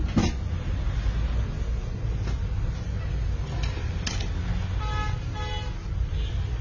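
Low steady rumble of street traffic, with a vehicle horn tooting twice, briefly, about five seconds in. A few sharp clicks sound over it.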